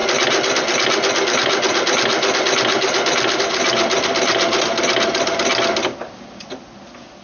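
Domestic sewing machine running fast through a tight satin zigzag stitch, with rapid, even needle strokes. It stops abruptly about six seconds in, as the top thread breaks; a couple of faint clicks follow.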